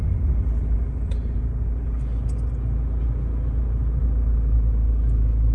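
Low, steady rumble of a car's cabin while it waits at a red light, with a few faint clicks.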